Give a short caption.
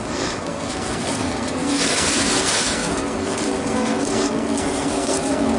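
Plastic baking sleeve crinkling and rustling as hands twist it and tie it off with cotton string around a log of chicken sausage meat, in a few short rustles.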